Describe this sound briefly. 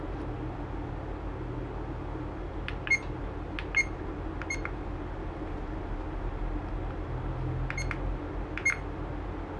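Action camera button beeps as the on-screen menus are stepped through: a series of short, high, identical beeps at irregular intervals, often in quick pairs or threes, some with a faint button click. A steady low hum runs underneath.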